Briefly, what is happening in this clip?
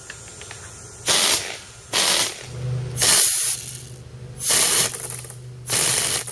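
Homemade PVC 'cloud' airsoft minigun fired in eleven short bursts, each a rush of compressed air through the blower valve that drives a very rapid stream of BBs out the barrel.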